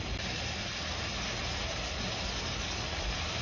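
Pot of chicken, spices and tomato cooking gently on an electric stove: a steady soft hiss over a low hum, with no stirring or crackle.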